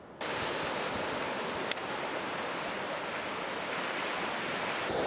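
Ocean surf washing onto a sandy beach, an even rush of noise that jumps suddenly louder just under half a second in and then holds steady.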